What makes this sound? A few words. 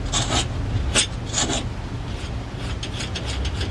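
palette knife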